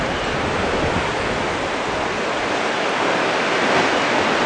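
Steady rush of ocean waves breaking.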